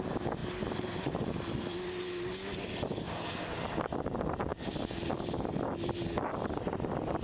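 Yamaha Banshee's twin-cylinder two-stroke engine running as the quad is ridden, its exhaust through FMF Fatty expansion chambers and PowerCore 2 silencers.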